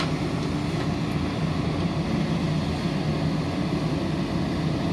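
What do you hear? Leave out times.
JCB 3DX backhoe loader's diesel engine running steadily as the backhoe arm works.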